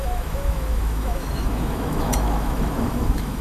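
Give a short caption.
Scattered light clicks and knocks of steel wheelie-bar parts and nylon rollers being handled and fitted together, over a steady low rumble.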